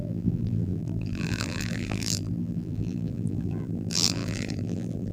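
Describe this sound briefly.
Legs wading through shallow seawater over a steady low rumble.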